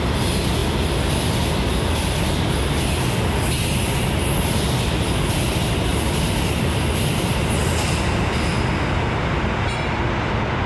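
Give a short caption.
New York City Subway train running on the rails: a loud, steady rumble and rattle of wheels on track.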